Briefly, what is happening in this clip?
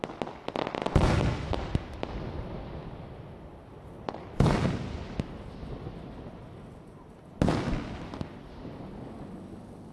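Aerial fireworks shells bursting.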